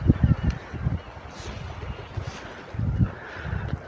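Wind buffeting a phone's microphone as it is moved in the hand, giving an uneven low rumble with scattered thumps over a faint hiss.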